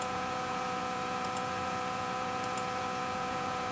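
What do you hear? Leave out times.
Steady electrical hum and hiss from the recording setup, with faint scattered clicks from working a computer.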